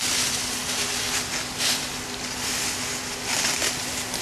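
Rustling of rice stalks in the paddy during harvest, with a couple of louder swishes, over a faint steady hum.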